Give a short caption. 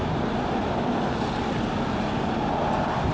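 Steady mechanical drone with a faint constant hum, mixed with wind on the microphone.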